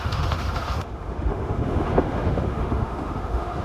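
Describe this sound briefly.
Road bike being ridden: wind buffeting the microphone over the rumble of the tyres, the sound changing abruptly at several points.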